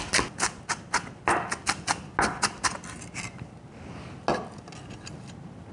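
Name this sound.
knife chopping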